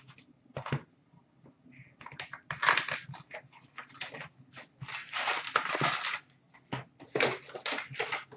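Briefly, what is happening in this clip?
Hockey card box and its foil packs being torn open and crumpled by hand: irregular bursts of tearing and crinkling wrapper.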